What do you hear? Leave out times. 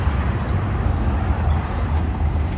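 Double-stack intermodal freight cars rolling past on the rails.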